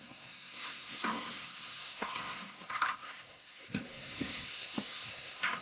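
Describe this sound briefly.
Food frying in a hot pan with a steady sizzle, stirred with a utensil that scrapes and knocks against the pan now and then.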